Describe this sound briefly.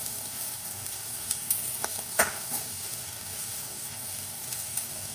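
Cooking preparation sounds: metal spoons clicking and knocking against glass mixing bowls.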